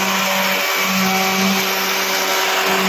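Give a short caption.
Electric palm sander running steadily, its pad rubbing over the painted face of an iron door to sand it down for repainting.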